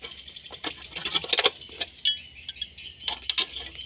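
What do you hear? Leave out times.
Thin steel rebar being bent into a square stirrup around steel pins on a wooden jig with a hand bending bar: irregular metallic clinks and knocks as the rod and bar strike the pins and the table.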